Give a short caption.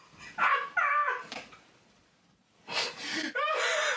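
Men's laughter without words.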